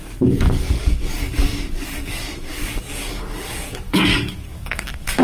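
A felt whiteboard duster is rubbed back and forth in quick repeated strokes, wiping the board clean. Two short voice sounds come near the end.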